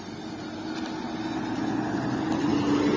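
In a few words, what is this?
bus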